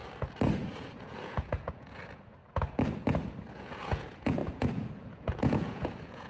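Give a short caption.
Display fireworks.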